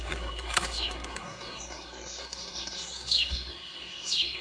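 A bee buzzing close by, a steady hum that fades after the first second or so, with a few short high bird chirps.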